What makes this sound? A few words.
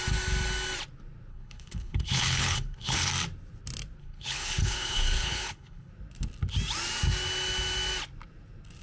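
cordless drill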